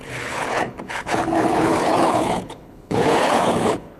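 A hand scraper dragged across the hardened first coat of a crushed-marble concrete overlay, knocking down the rough peaks before the next coat: three scraping strokes, the middle one the longest.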